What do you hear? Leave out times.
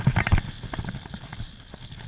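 Mountain bike riding fast down a dirt forest trail: tyres rolling over dirt and roots with constant irregular rattling and knocks from the bike.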